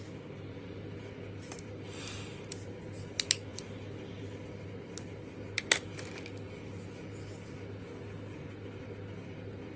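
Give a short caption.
A few sharp plastic clicks as gel pens are put down and picked up in a pen swap.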